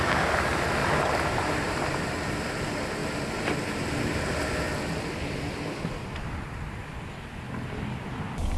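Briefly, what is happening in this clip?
Road and engine noise inside the cabin of a 2014 Chevy Suburban driving on a highway: a loud, steady low rumble with scattered light clicks.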